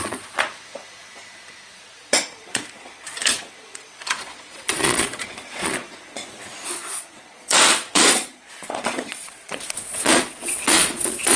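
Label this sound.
equalizer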